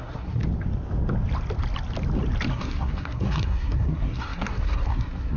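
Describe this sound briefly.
Water splashing and lapping against a plastic kayak hull in irregular little bursts, over the low rumble of wind on the microphone.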